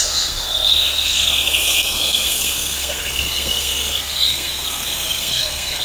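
Garden hose spray nozzle hissing as water sprays onto soil and tomato seedlings: a steady high hiss that wavers a little.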